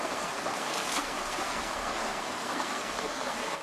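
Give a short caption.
Shallow rocky stream running over stones, a steady rush of water.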